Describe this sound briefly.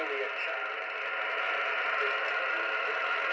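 Single-sideband voice from a distant amateur station relayed through the RS-44 satellite and heard on the receiver: a thin, hard-to-follow voice buried in loud steady hiss. The satellite is only about two degrees above the horizon, near loss of signal.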